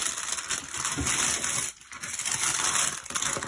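Clear plastic protective film on a diamond painting canvas crinkling as it is smoothed and straightened by hand. The crinkling stops briefly about one and a half seconds in.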